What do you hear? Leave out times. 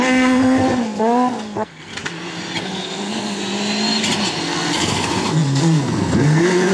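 Rally cars at full attack on a gravel stage, one after another, among them a Ford Fiesta R5 and a Mitsubishi Lancer Evolution. Their engines rev hard, rising and falling again and again through gear changes and lifts, with tyres scrabbling on loose gravel. The sound cuts abruptly from one car to the next several times.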